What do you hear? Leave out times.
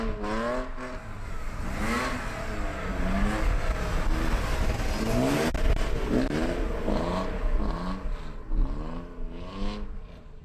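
Car engine revved hard again and again.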